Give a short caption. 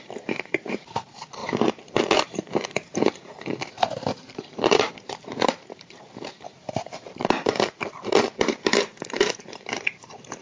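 Mouth chewing and crunching crumbly shortbread cookies close to the microphone: a dense, irregular run of sharp crackly crunches and wet chewing.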